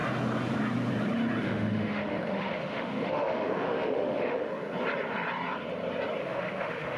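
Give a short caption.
An airplane flying past during an airshow display.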